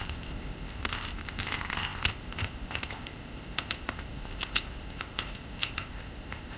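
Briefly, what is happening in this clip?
Close-miked tapping and scratching on the textured base of a glass bottle.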